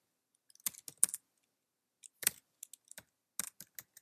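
Computer keyboard typing: separate keystrokes tapped in short irregular clusters while a command is entered.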